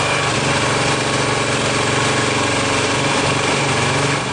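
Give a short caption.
Engine of a home-built mini skid steer loader running steadily under way.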